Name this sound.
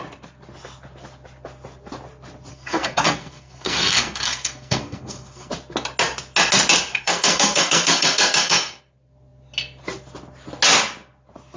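wrench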